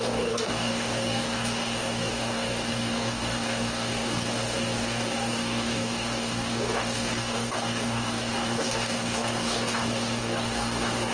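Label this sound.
algae scrubber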